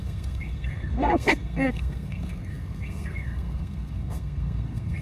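A small dog gives a brief high call about a second in, with a short repeat just before two seconds. Small birds chirp now and then over a steady low rumble.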